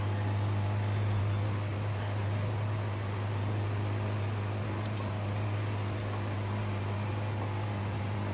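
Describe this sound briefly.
A steady low hum over an even background whoosh, unchanging in level, with no distinct eating sounds standing out above it.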